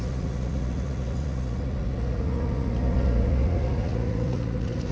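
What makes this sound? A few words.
excavator engine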